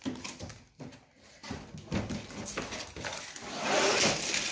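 Plastic bags of LEGO pieces being handled, with the crinkle of the bags and the small knocks of the bricks inside as the bags are set down, and a sharper knock about four seconds in.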